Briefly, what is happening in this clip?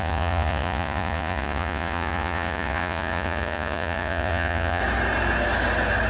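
Radio-controlled model trucks running, giving a steady truck-engine rumble whose deep tone shifts a little now and then, over a hiss of background noise.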